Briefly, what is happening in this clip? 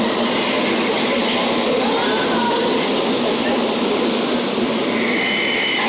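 Hurricane simulator's blower driving a loud, steady rush of wind through the booth, with a thin high whine on top.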